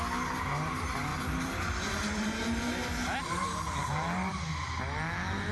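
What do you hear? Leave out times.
Drift cars sliding on tarmac, engines revving up and down over and over, with tyres squealing.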